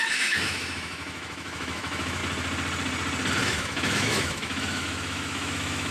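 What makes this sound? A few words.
motorcycle engine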